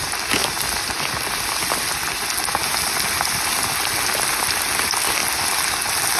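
Battered chicken pieces deep-frying in hot oil in a kadai: a steady sizzle with scattered pops, growing slightly louder as more pieces are dropped in.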